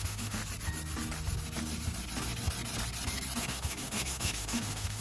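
A 1000-grit sanding sponge rubbed by hand back and forth over dried thin-coat body putty on a wet FRP camper panel, making quick, repeated scratchy strokes.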